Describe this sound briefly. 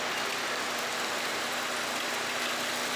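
Steady hum of a running refrigeration unit: a constant low tone over an even whirring noise, unchanging in level.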